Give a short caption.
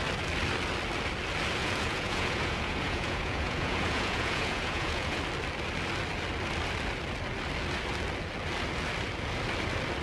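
Heavy thunderstorm rain, driven by strong wind, drumming steadily on the body of a parked motor home, heard from inside.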